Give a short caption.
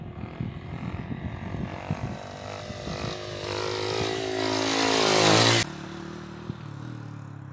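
Single-cylinder 150 cc motorcycle engine (Falcon Mexico 150) accelerating.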